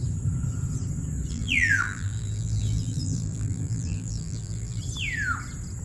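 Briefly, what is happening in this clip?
Dawn birdsong.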